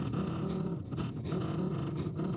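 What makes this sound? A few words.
dirt bike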